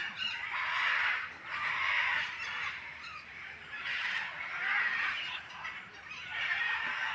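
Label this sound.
birds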